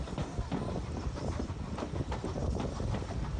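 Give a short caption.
Passenger carriages of a steam-hauled heritage train running along the line, with a steady low rumble and irregular clicking of the wheels over the rails, heard at an open carriage window.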